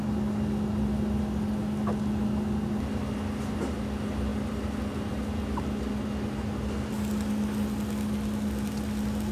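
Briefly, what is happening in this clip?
Steady hum of kitchen machinery: one constant low drone under an even rushing noise.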